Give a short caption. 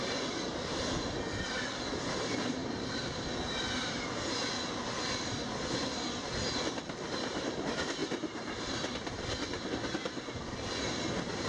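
Freight train tank cars rolling past close by: a steady loud rumble and rush of steel wheels on rail, with frequent small clicks and clatter from the wheels and couplers.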